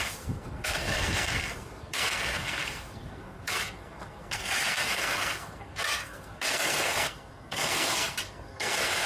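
Shovel scraping into gravel, about eight strokes at a steady working pace, each a sharp strike followed by a scrape of stones lasting under a second.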